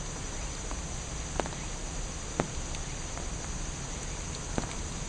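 Water issuing from cracks in a concrete retaining wall after a typhoon's rain: a steady rush of flowing water, with about half a dozen irregular drips and splashes.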